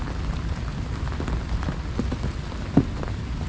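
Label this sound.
rain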